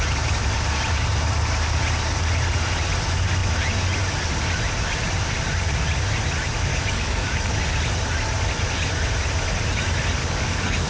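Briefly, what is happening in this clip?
Boeing 787-8 airliner with Rolls-Royce Trent 1000 engines on final approach.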